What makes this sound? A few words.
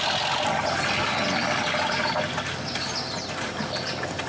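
fuel pouring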